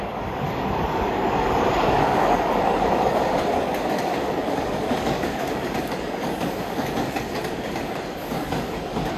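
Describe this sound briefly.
New York City subway train running through the station, its wheels clicking over the rail joints.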